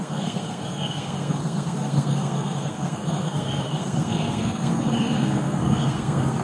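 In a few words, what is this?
bird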